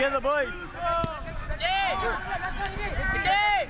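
Several people shouting and calling out across an open sports field, voices overlapping, with a single sharp knock about a second in.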